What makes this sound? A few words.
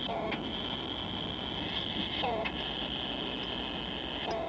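kingfisher chick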